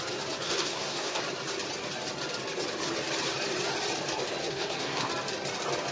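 Arcade coin pusher machine running: a steady mechanical whirr with a dense patter of metal tokens clinking, in a noisy arcade din.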